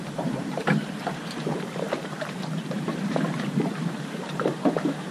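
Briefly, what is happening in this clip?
Small fishing boat at sea: water lapping against the hull over a steady low rumble, with scattered short knocks and taps.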